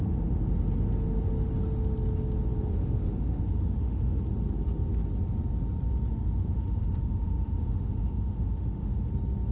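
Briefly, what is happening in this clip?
Cabin noise of an Airbus A320neo on its landing roll, heard from a seat over the wing: a loud, steady rumble of wheels on the runway and the engines, with a thin steady engine whine and a fainter lower tone that sags slightly in pitch.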